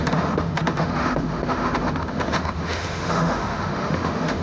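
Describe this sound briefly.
Skis sliding and scraping over groomed corduroy snow, with small clacks and knocks from skis and poles throughout.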